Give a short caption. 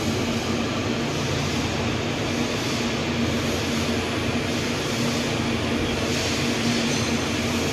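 Steady machine noise with a constant low hum, like running cooling fans, with a few light clicks now and then.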